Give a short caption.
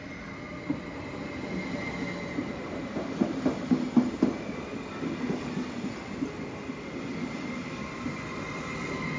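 SOB Traverso, a Stadler FLIRT electric multiple unit, arriving along the platform and rolling past, with a steady high-pitched whine over the running noise.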